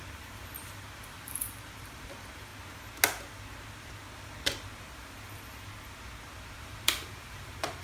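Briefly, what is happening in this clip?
Half a dozen sharp plastic clicks and taps at irregular intervals.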